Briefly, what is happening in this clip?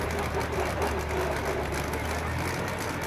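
Tractor diesel engine running steadily under load, driving a rear-mounted trencher that cuts a ditch and throws soil aside.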